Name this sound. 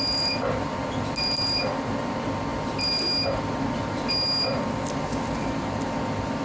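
medical laser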